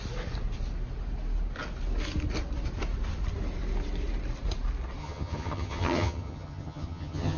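Packaging being handled: paper wrapping and plastic crinkling, with scattered small clicks and scrapes as a box cutter opens the wrapped AC parts, over a low steady hum.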